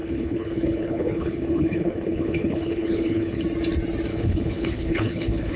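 Close-up eating sounds: wet chewing and mouth noises, with a few short sharp clicks such as a plastic fork against a plastic cup, over a steady low hum.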